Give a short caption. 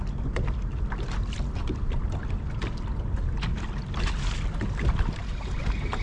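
Steady rumbling noise of wind and water around a bass boat.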